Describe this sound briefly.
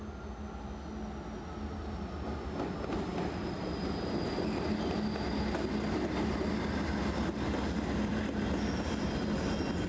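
Norfolk Southern freight train approaching and passing, led by diesel locomotives.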